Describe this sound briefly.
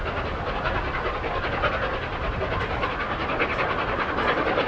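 LNER A3 Pacific steam locomotive 60103 Flying Scotsman working under steam as it hauls a passenger train, its exhaust and the train's running merging into a continuous rushing sound.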